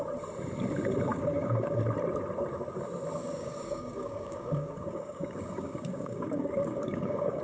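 Underwater sound of a scuba dive: a dense, steady crackling and bubbling of water, with a diver's exhaled regulator bubbles.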